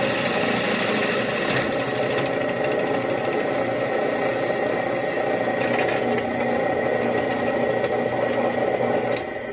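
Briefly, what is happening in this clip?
Old drill press running, its twist bit cutting into the copper sleeve of a cigarette lighter, a steady motor hum with rattle.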